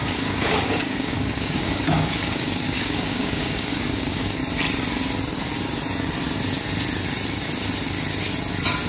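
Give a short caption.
Sausage pieces deep-frying in hot oil in a pan: a steady sizzle with scattered small pops and occasional clicks of a spatula against the pan.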